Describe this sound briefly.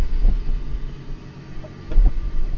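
Wind buffeting the microphone: a gusty, uneven low rumble.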